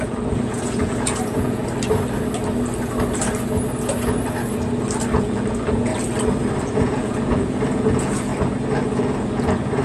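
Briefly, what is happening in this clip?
Maytag wringer washer agitating a load in soapy water: a steady hum from the machine under continuous sloshing and splashing of the wash water.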